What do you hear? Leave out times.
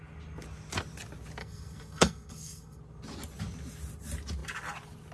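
Desk handling sounds around a Logitech K380 keyboard: a few sharp knocks.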